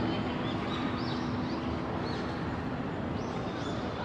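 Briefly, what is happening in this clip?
Outdoor ambience: small birds chirping over and over in short high calls above a steady hiss of background noise.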